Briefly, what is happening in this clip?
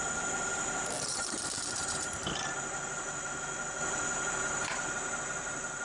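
Titanium-coated HSS drill bit cutting into steel plate on a milling machine.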